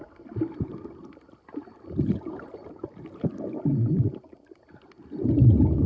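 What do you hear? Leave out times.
Muffled underwater sound from a submerged phone.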